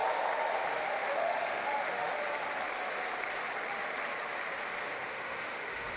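Large audience of a few thousand applauding, the applause slowly dying down.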